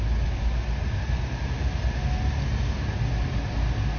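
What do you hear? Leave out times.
Kei van driving slowly, heard from inside the cabin: a steady low rumble of engine and tyres rolling over the deck of a narrow suspension bridge.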